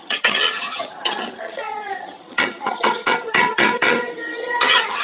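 A spoon clinking and knocking against a metal cooking pot, a rapid run of sharp knocks, as chicken korma is spooned and spread over a layer of rice for biryani.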